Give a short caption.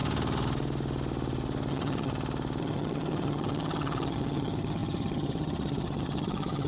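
RT125 Plus single-cylinder horizontal diesel engine running on a test stand.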